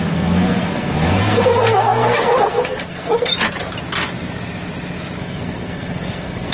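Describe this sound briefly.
Rock-crawling Jeep's engine revving up and down in short pulls over the ledges.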